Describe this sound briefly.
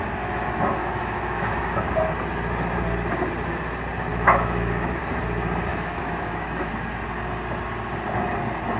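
Liebherr 936 crawler excavator's diesel engine running steadily while it digs, with sharp clanks and knocks of the bucket against rock.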